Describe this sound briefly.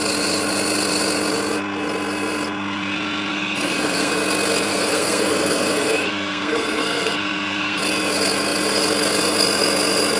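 Proxxon PD 250/E mini metal lathe running with a steady motor hum while a carbide-tipped bent turning tool cuts a brass rod into a cone.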